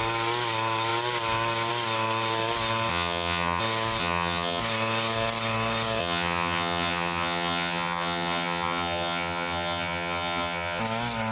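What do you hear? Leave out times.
Backpack brush cutter engine running at working speed while its cutting head sweeps through dry, dead grass.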